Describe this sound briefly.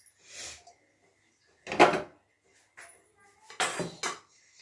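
Stainless steel pot and utensils handled at a kitchen sink: a few separate clatters and scrapes.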